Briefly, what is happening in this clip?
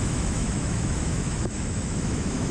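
Whitewater rapids rushing and splashing loudly around a kayak, close on the microphone.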